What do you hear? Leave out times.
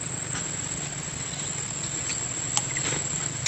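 Steady high, thin chirring of insects, likely crickets, in marsh vegetation, with a few faint ticks.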